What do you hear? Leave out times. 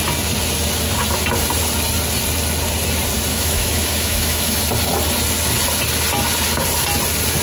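Pork rinds, onion and tomato sizzling in a nonstick frying pan while a wooden spoon stirs and scrapes through them, with frequent short knocks of the spoon.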